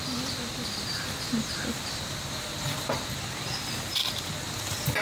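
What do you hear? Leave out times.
A faint, steady, high-pitched insect drone, broken by about six short, sharp clicks and knocks of handling.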